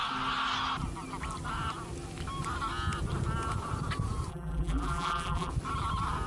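A flock of geese honking in flight, many calls overlapping, with a low rumble underneath from about half a second in. The sound cuts off abruptly just before the end.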